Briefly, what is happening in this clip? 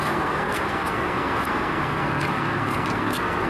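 Steady hum of distant road traffic, with a run of small sharp clicks and scrapes from a spoon in a foam takeout container and chewing of rice.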